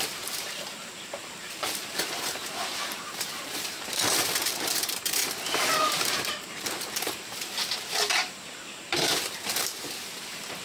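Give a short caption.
Irregular rustling, scraping and sharp knocks of handwork, with chickens clucking softly now and then.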